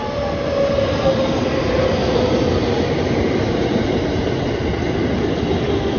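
JR Central 313 series electric train running past close by, wheels rumbling on the rails, its motor whine falling slowly in pitch as the train slows. The sound grows louder about half a second in as the cars draw level.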